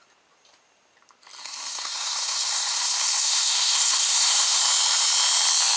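Small home-assembled kit DC electric motor, its wire coil spinning between fixed magnets, running with a steady high-pitched whir. It starts about a second in and builds up to speed over the next couple of seconds.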